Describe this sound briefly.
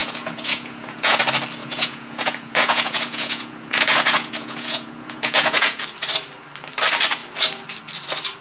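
Knife sawing through a stale baguette on a wooden cutting board.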